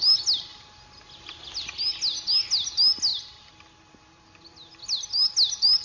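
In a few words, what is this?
bird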